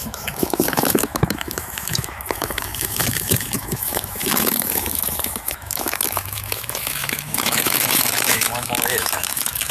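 Crinkling and rustling of a bag of peanuts as goats nose at it, with crunching as the goats chew peanuts; a steady run of irregular crackles, busiest near the middle and near the end.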